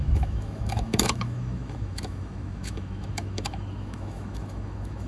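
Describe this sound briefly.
Scattered light metallic clicks and taps of hand tools and metal parts being handled around the hose clamp.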